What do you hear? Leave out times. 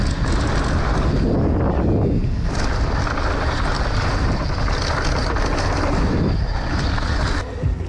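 Mountain bike descending a rough dirt jump trail at speed: tyres running over dirt and loose gravel, the bike rattling and knocking over bumps and landings, with wind rushing over the camera microphone.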